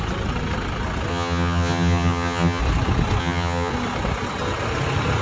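Engine and road noise of a utility vehicle, heard from inside the cab while it drives along a town street: a steady low rumble under a noisy hiss.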